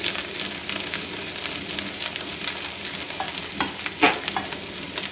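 Slices of egg-soaked cake French toast frying in a stainless steel skillet: a steady sizzle, with a few short knocks of a spatula against the pan in the second half.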